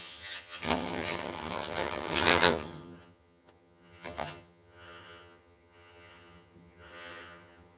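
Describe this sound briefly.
An old Strommashina passenger lift's doors are closed with loud bangs and rattles, heard from inside the small cabin.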